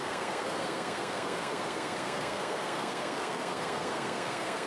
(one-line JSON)
{"title": "桃米橋, 桃米里 Puli Township - Next to the river bank", "date": "2016-03-25 13:05:00", "description": "Sound streams, Traffic Sound\nZoom H2n MS+XY", "latitude": "23.94", "longitude": "120.93", "altitude": "468", "timezone": "Asia/Taipei"}